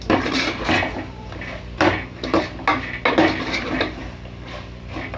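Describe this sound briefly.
Metal spoon stirring chicken pieces in a metal cooking pot, with many irregular clinks and scrapes of the spoon against the pot's sides and bottom.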